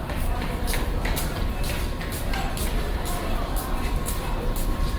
At the station platform, The train arrives and departs
Zhongli District, 健行路地下道, 7 February, 17:39